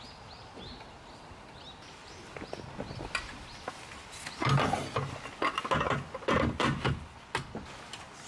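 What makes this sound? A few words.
objects handled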